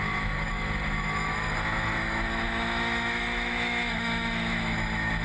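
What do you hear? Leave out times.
Sport motorcycle engine running at track speed, heard from an onboard camera over wind rush.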